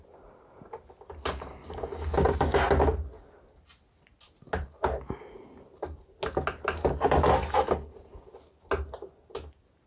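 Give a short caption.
Hands and a screwdriver working on a 3D printer's metal-cased power supply: scattered small clicks and knocks of the tool, screws and parts.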